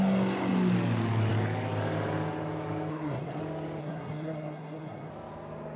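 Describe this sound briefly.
Light single-engine propeller airplane making a low pass.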